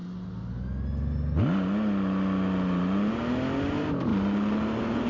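Honda GL1800 Goldwing's flat-six engine pulling as the bike rides along, first heard from the roadside, then from the rider's seat with wind noise. The engine note climbs, drops suddenly at an upshift about three-quarters through, and climbs again.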